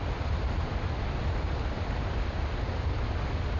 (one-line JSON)
{"title": "TaoMi River, 桃米里 Puli Township - the stream", "date": "2015-06-10 17:24:00", "description": "Next to the stream", "latitude": "23.94", "longitude": "120.92", "altitude": "488", "timezone": "Asia/Taipei"}